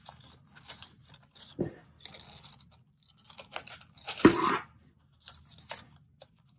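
Scissors cutting a twisted loop of paper down the middle in a series of short snips, with the paper rustling as it is turned in the hands. The loudest snip comes about four and a half seconds in.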